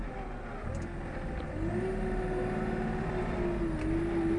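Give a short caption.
Komatsu WA40 mini wheel loader's diesel engine running hard with a steady whine while the loader works snow with its bucket.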